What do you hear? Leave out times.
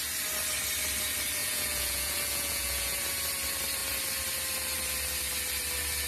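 Nine-pawl, 108-engagement bicycle freewheel buzzing as the rear wheel coasts: a fast, even ratcheting that slowly drops in pitch as the wheel slows.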